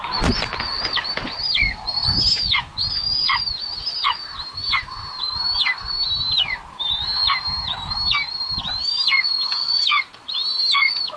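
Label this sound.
bird chicks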